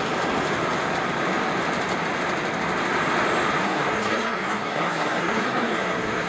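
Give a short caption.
Steady road and tyre noise inside a moving car's cabin, the tyres running on concrete freeway pavement.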